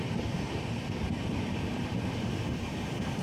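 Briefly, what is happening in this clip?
Passenger train running along the track, heard from inside a carriage: a steady rumble of the wheels with frequent light knocks.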